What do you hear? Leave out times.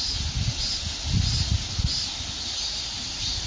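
Field insects singing.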